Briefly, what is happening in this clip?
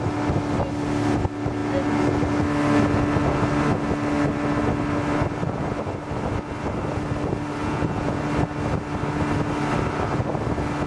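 Motorboat engine running at speed, with water rushing past the hull and wind on the microphone.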